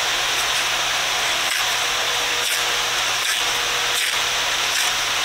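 Soft rustles and light scrapes from a paper towel and a steel pistol slide being handled and fitted into a milling-machine vise: several brief ones roughly a second apart, over a faint steady hum.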